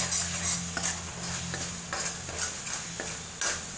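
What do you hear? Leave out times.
Metal spoon stirring and scraping thick masala paste around a metal kadai, with scattered sharper clinks of spoon on pan.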